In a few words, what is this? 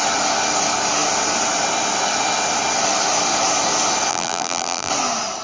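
heat gun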